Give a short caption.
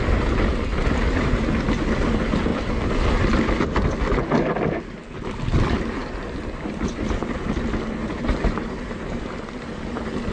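Wind buffeting a camera microphone over the rumble and rattle of a mountain bike rolling fast down a dirt trail.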